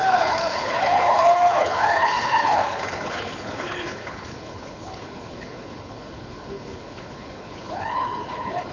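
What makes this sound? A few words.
voices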